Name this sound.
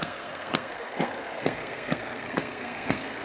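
model engine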